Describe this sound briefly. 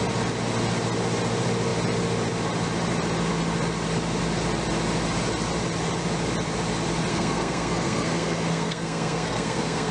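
Cessna 172 in flight, heard from inside the cabin: the steady drone of its piston engine and propeller over loud wind noise.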